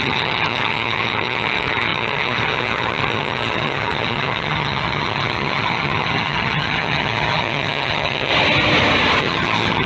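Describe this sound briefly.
Heavy diesel truck engine running steadily at idle.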